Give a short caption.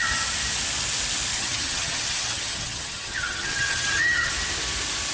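Water from a small waterfall splashing down a rock face, giving a steady hiss.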